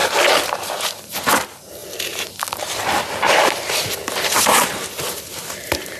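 Hands squeezing and crumbling wet, grainy charcoal cakes into gritty paste in a plastic tub. The sound is irregular gritty crunches and squishes, with several louder squeezes.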